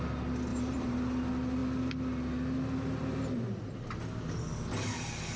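Tractor engine running at steady revs, heard from inside the cab, with the revs dropping about three seconds in. A brief hiss follows near the end.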